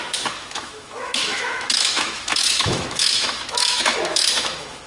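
Hand ratchet wrench on an extension clicking through a series of back-and-forth strokes, about one every half second, as it undoes a bolt holding the throttle body.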